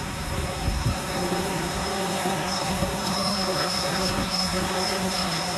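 DJI Phantom quadcopter's propellers whining steadily as it descends and hovers just above the sand to land, with a slight step up in pitch about three seconds in.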